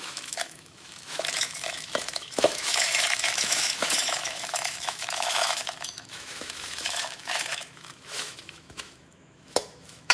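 Dry roasted whole spices (dried red chillies, cinnamon sticks, cardamom pods, peppercorns, star anise) poured and swept by hand from a steel plate into a stainless-steel mixer-grinder jar: a steady rattling clatter for several seconds, then a few sharp separate clinks near the end.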